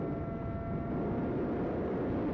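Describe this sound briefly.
XK A1200 RC airplane in flight, heard from its onboard camera: a steady high whine from its electric motor and propeller over heavy wind rush.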